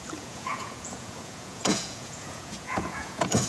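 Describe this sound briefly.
Kayak moving under a small 17-pound-thrust electric trolling motor: water against the hull with a faint steady hum and scattered sharp knocks.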